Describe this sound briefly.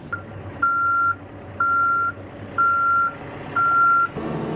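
Backhoe's reversing alarm beeping over its running engine: a short first beep.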